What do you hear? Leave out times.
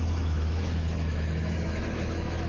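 Diesel engine of heavy mining machinery running steadily, a constant low drone with no change in pitch.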